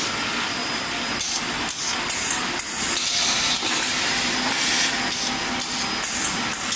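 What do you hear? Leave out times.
Automatic chocolate bar packing line running: conveyors and flow-wrapping machine making a steady machine hum with scattered clicks.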